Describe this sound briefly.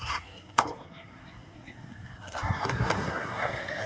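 Skateboard on concrete.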